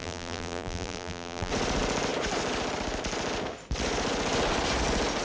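Sustained rapid gunfire from a movie shootout, shot after shot with hardly a gap, broken by a brief pause just before four seconds in.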